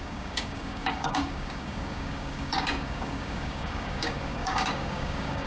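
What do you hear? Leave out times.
Sharp metallic clicks from a 13 mm wrench working the nuts that bolt a cargo shelf to its steel brackets, spaced unevenly, some in quick pairs.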